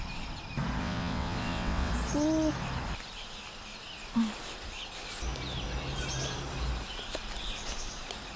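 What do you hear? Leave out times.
Woodland birds chirping and singing over a steady high insect hum, with stretches of low rumbling noise.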